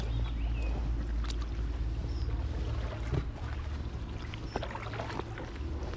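Water washing along the hull of an inflatable drop-stitch kayak paddled in tandem, with paddle strokes and a steady low rumble. A few faint bird chirps come through now and then.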